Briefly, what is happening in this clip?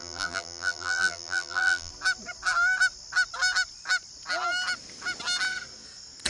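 Canada geese honking.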